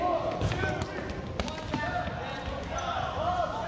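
Rubber dodgeballs being thrown and smacking off bodies and the wooden gym floor, a few sharp hits in the first two seconds, amid players' shouts echoing in the gym.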